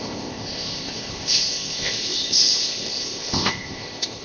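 Battery-case heat-sealing press working: two short bursts of hissing about a second apart, then two sharp metallic clanks near the end, over steady factory machinery noise.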